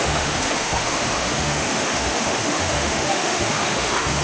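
River rapids rushing over rocks: a steady, even rush of white water.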